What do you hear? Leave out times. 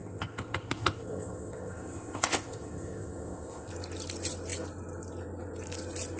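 Steamed barley couscous grains rubbed and tossed by gloved hands against a glazed clay dish.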